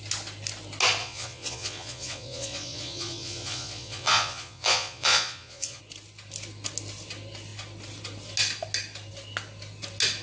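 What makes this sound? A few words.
cake pan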